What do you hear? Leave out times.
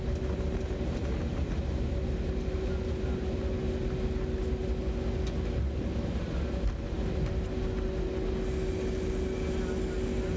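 Cabin noise of an Airbus A320neo rolling on the ground after landing: a steady low rumble with a steady hum of several tones from its Pratt & Whitney PW1100G geared turbofans.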